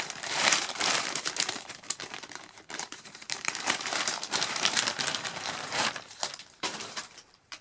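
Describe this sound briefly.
Clear plastic poly bag crinkling and rustling while being handled, as a nylon waist pack is lifted out of a box and pulled out of the bag.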